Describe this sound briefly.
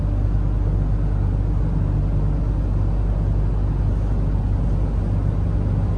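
Steady rumble and hum inside an MTR Island Line Q-Train at a station stop, with steady machine tones.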